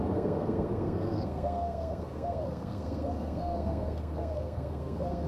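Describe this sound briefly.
A dove cooing: a series of about seven short coos in uneven groups, some drawn out and some clipped, over a low steady hum.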